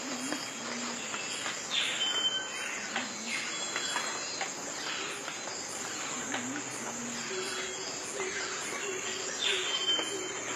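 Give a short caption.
Forest ambience: a steady high insect drone with scattered short bird calls.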